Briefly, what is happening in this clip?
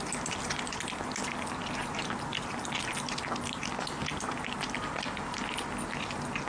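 Two kittens chewing and tearing slices of raw beef, with many quick, irregular wet clicks and smacks of biting. A low steady hum runs underneath.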